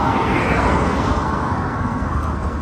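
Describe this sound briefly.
Road traffic on a multi-lane city road: a steady hum of engines and tyres.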